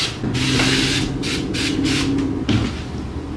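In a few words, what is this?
spray cleaner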